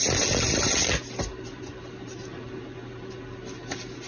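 Tarot cards being shuffled: one dense burst of shuffling about a second long near the start, then a light tap and a few faint ticks.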